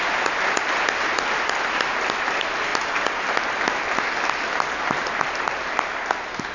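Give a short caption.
Audience applauding.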